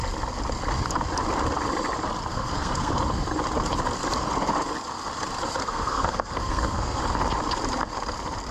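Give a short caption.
Mountain bike descending a rocky dirt trail: tyres rolling and crunching over loose stones, with constant small rattles from the chain and frame. Wind rumbles on the microphone underneath.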